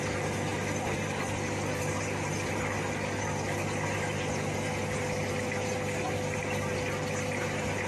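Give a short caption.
Aquarium water pump running steadily: a constant low hum under the even rush of moving water.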